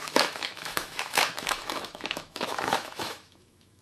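Kraft-paper bubble mailer and the packing inside it crinkling and rustling as the contents are pulled out, in an irregular run of crackles that stops a little over three seconds in.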